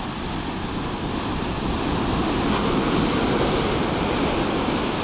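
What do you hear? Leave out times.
Sea surf on a pebble beach.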